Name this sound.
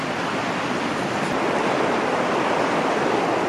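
sea surf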